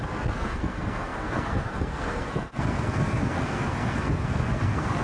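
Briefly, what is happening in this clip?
Wind buffeting the microphone inside a moving car, over the low rumble of the car's road noise.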